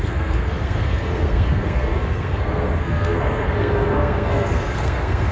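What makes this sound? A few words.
diesel locomotive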